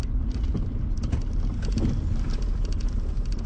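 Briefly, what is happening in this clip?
Panel van driving over a rough dirt track, heard from inside the cab: steady engine and tyre rumble with frequent short clicks and rattles as it bounces over the ground.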